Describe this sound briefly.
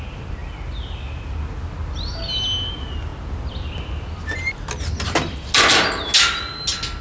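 Birds chirping and whistling in short calls.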